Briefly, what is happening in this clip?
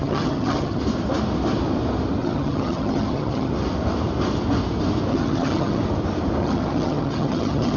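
A train rolling along the track, its wheels clicking on the rails over a steady rumble that grows gradually louder as it comes closer.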